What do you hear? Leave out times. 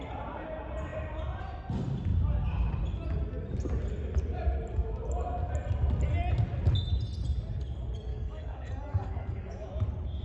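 Basketball game sounds in a large gym: the ball bouncing on the hardwood court as it is dribbled, and players' voices calling out, echoing in the hall.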